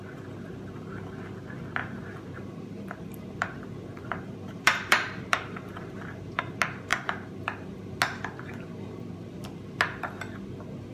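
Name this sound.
spoon and bowl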